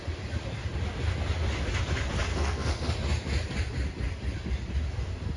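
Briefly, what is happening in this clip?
Freight train of coal cars rolling past, steel wheels clicking in a steady rhythm over the rail joints above a low rumble.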